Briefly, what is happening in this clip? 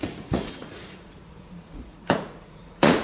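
Tubing cutter worked back and forth around a baseboard heater's copper pipe.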